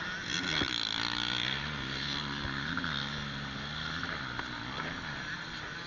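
Small motocross bike engine running at idle, its pitch wavering, with a short rise about two and a half seconds in. A sharp knock comes about half a second in.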